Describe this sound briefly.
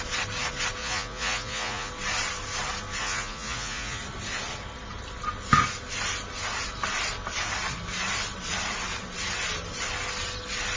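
Stiff plastic-bristled brush scrubbing a wet, rusted motorbike spoke-wheel rim in quick, rhythmic back-and-forth strokes.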